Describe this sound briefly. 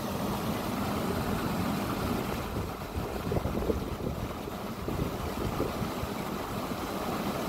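Water gushing from several large pump discharge pipes into flooded ground, a steady churning rush.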